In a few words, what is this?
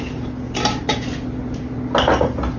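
kitchen containers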